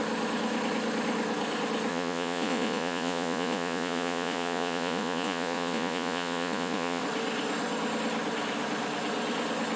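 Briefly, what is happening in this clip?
Kubota B2301 tractor's three-cylinder diesel engine running steadily at an even speed.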